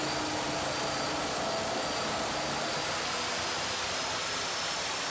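Turbocharged 6.0-litre LS V8 with a BorgWarner S480 turbo running on an engine dyno through a 3.0-inch downpipe and muffler: a steady rushing exhaust-and-intake noise with a faint high turbo whistle slowly rising in pitch.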